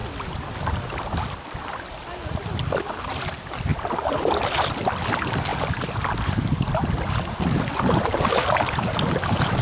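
Kayak being paddled: double-bladed paddle splashing in and out of the water, with water sloshing and gurgling along the hull, and a little wind on the microphone.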